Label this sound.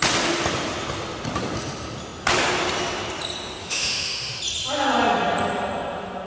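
badminton racket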